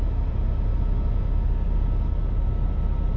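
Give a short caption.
Helicopter in flight heard from inside the cabin: a loud, steady low rumble of rotor and engine, with a steady high engine whine over it.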